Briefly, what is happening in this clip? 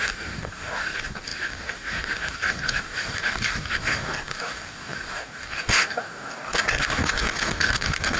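Rubbing and knocking noise from a camera hung on a moving dog's collar: scattered clicks.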